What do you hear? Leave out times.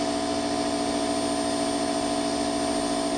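A short hiss.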